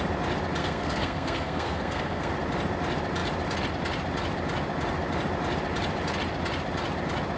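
A diesel freight train led by Delaware-Lackawanna locomotives runs by steadily. The engines rumble and the wheels clack over the rail joints.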